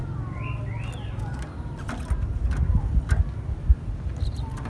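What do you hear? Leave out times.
Oriental magpie-robins calling at a decoy trap cage. Short whistled notes come first.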